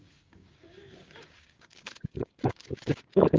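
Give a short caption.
Rustling and crinkling of trading-card booster pack wrappers and cards being handled.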